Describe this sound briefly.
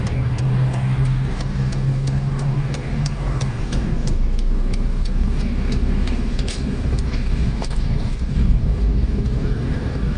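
Small car's engine and tyre noise heard from inside the cabin while it is driven along a street: a steady low rumble.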